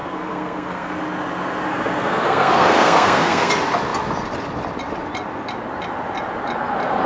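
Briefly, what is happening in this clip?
Cars driving across a railroad grade crossing one after another.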